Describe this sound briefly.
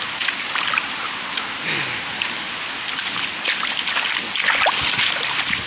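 German Shepherd puppy digging in wet mud with its front paws.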